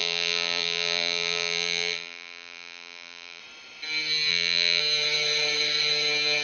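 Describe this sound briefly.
Electric micro drill with a diamond tip grinding into glass.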